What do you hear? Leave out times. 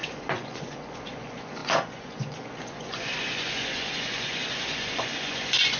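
Water from a flexible-hose kitchen tap spraying onto a wooden cutting board as hands scrub it clean.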